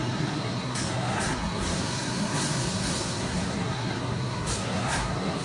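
Seedling-tray production machine running: a steady machine hum under a constant high hiss and whine, with several brief hissing bursts, a few early on and a couple more about four and a half seconds in.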